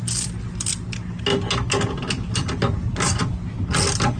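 Metal clicks and clunks from a catamaran's helm steering linkage, the tie-bar car on its track and its pins, as it is worked back and forth by hand to test for play. The knocks are the sign of a little play still left in the car. A steady low hum runs underneath.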